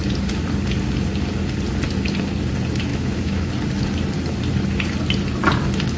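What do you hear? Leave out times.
Oil sizzling and crackling steadily around corn-tortilla tacos frying in a skillet.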